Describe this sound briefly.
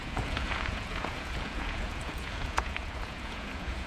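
Bicycle rolling along a snowy road: a steady hiss of tyres and wind, a low rumble of wind on the microphone, and scattered small clicks and knocks.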